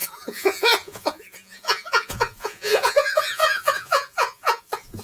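Men laughing in a run of short, uneven bursts, loudest around the middle.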